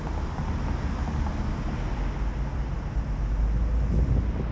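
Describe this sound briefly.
Low, steady rumble of a car's engine and road noise picked up by a camera on its roof, with wind on the microphone.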